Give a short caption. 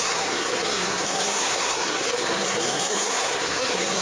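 Mercedes-Benz W196 Grand Prix car's 2.5-litre straight-eight engine running during warm-up, held at a steady fast idle.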